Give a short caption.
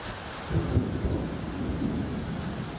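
Heavy rain pouring steadily onto stone paving.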